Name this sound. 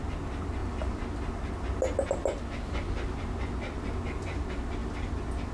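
clicks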